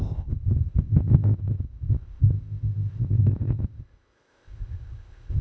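Wind buffeting the microphone: a loud, uneven low rumble. It drops away briefly about four seconds in, then returns.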